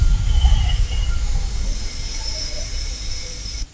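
Hot air rework station blowing onto a freshly fluxed chip to reflow its solder: a steady airflow hiss with a low rumble, which cuts off sharply near the end.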